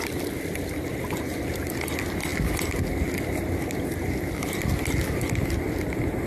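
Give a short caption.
Steady rumble of wind and water lapping at the rocky shoreline, with scattered clicks and handling knocks from the spinning rod and reel as the lure is worked.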